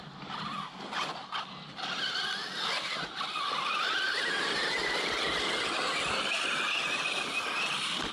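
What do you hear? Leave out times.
Traxxas Slash 4x4 RC truck's electric motor and geartrain whining.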